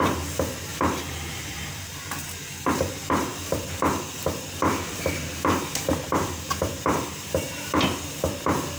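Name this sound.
rolling pin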